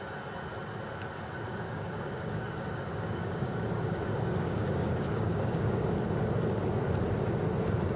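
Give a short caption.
Space Shuttle launch roar from the solid rocket boosters and main engines.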